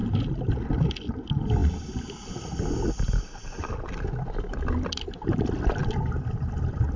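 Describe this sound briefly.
Underwater audio through a GoPro housing as a scuba diver backs blind out of a narrow tunnel.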